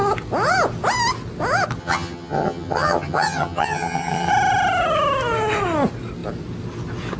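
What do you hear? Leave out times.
Husky puppy howling: two long howls that fall in pitch.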